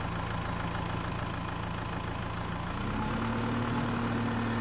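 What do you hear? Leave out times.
Small DC electric motor running steadily, spinning the miniature flour mill through its belt drive.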